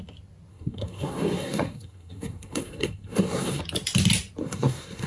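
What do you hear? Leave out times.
Board-game boxes and packaging being handled.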